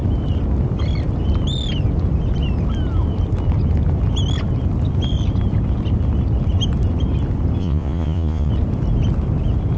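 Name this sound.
birds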